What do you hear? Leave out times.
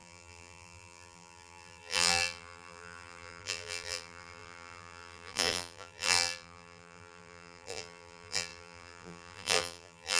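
EP 2.0 brass annealer running, with a faint steady motor hum from its turning wheel, while a .45-70 brass case clinks against the aluminium wheel and steel plates. The sharp metallic clinks come at irregular intervals, about ten in all, each ringing briefly.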